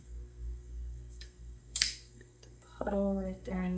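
A paint cup set down on the work table with a knock, a light click about two seconds in, then a woman humming a couple of short notes near the end, the last one rising.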